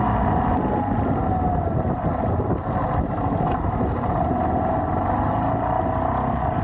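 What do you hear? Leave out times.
Beta Alp trail motorcycle's single-cylinder four-stroke engine running while riding, its pitch rising and falling a little with the throttle, over a steady low rumble.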